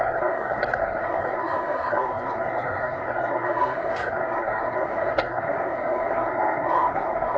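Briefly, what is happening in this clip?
Morse code from the M12 number station, received in upper sideband on a Tecsun H-501x portable shortwave radio: a tone near 1 kHz keyed on and off in dots and dashes, weak under loud shortwave hiss. A thin steady whistle sits above it, with a few crackles of static.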